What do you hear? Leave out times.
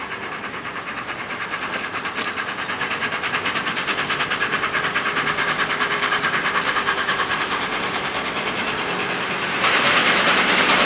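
Steam locomotive 60163 Tornado, a three-cylinder Peppercorn A1 Pacific, approaching with its train under steam, growing louder as it comes.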